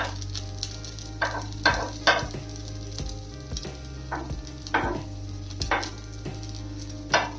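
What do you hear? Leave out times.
Wheat-flour snack sizzling in an oiled pan over a low flame, with runs of sharp clinks and scrapes of a spoon or spatula on metal.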